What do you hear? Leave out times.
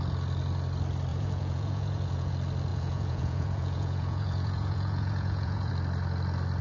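1950 Farmall M tractor's four-cylinder engine running steadily at an even speed while the tractor drives, heard from the driver's seat close to the upright exhaust stack.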